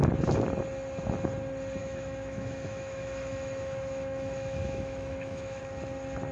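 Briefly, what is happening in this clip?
Steady hum of ship's machinery: one clear tone with a few overtones.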